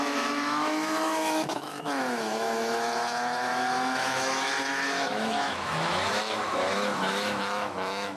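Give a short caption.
Rally car engines revving hard through a series of passes, their pitch climbing and dropping again and again with gear changes, lifts and braking into corners.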